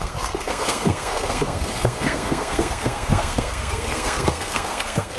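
Water splashing and sloshing as a child swims off, with wind rumbling on the microphone.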